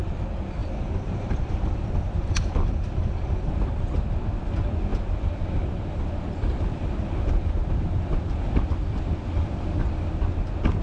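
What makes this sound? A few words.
wind noise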